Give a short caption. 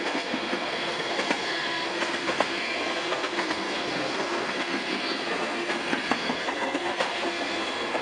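Freight train of tank cars and boxcars passing close by: steel wheels rolling and clattering over the rails in a loud, steady, unbroken run of car after car.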